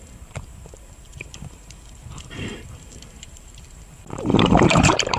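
Underwater sound picked up by a diver's camera while he wrestles a large octopus: scattered faint clicks and a soft rustle, then about four seconds in a loud, rough burst of knocking and bubbling that lasts about a second.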